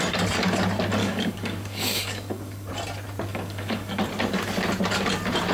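Large power-driven lithographic cylinder press (a Schnellpresse) running: a steady motor hum under rapid, continuous mechanical clatter of gears and sheet grippers as a sheet is fed onto the cylinder, with a short hiss about two seconds in.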